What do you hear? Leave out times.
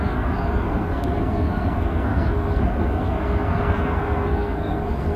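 Four Rolls-Royce Trent 500 turbofans of an Airbus A340-600 running at taxi power.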